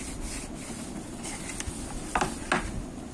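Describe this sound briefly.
Marker pen drawing lines on a whiteboard, faint strokes and rubbing.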